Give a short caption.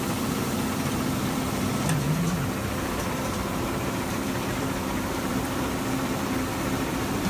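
Engine-driven grain-handling machinery running steadily while canola is unloaded through a drive-over hopper conveyor into a 13-inch auger. The engine hum is constant, with a brief dip in pitch a few times.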